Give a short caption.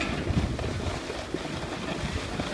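Wind buffeting a phone's microphone while snowboarding downhill, mixed with the rush of the board sliding over snow.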